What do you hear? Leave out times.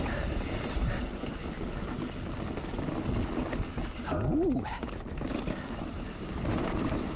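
Mountain bike riding down a trail: wind rushes over the microphone, with frequent knocks and rattles as the bike runs over bumps.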